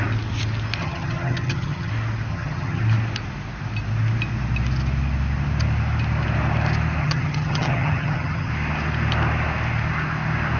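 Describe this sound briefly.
Lockheed C-130 Hercules four-engine turboprop flying past.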